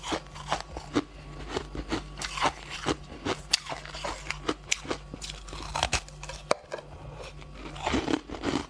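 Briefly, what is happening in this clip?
Shaved ice being bitten and chewed, picked up close by a clip-on microphone: rapid, irregular crunches that run on without pause.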